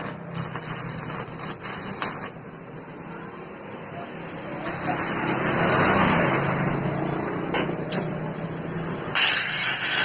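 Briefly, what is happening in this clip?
Handheld angle grinder cutting steel.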